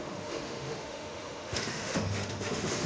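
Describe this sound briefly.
Vertical form-fill-seal packing machine running with a steady mechanical hum.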